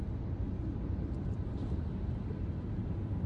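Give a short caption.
Steady low rumble of road and engine noise inside a moving car's cabin at highway speed.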